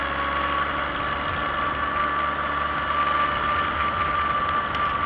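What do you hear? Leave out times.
Old tractor's engine running under way.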